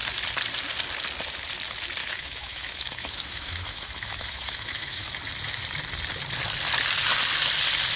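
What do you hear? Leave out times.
Fish frying in hot oil.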